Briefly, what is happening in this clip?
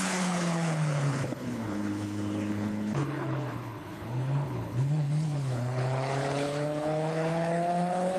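Historic racing cars climbing a hill one after another under full throttle. Each engine revs up and the pitch drops back at every upshift, over and over, with cars passing close by.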